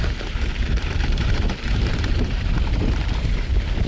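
Mountain bike ridden along a packed-snow trail: steady rumble of the tyres and frame, with scattered knocks and rattles over bumps and wind buffeting the microphone.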